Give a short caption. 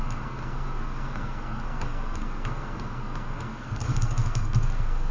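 Irregular clicks of computer keys and a mouse.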